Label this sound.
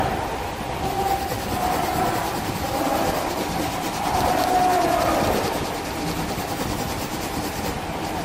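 pencil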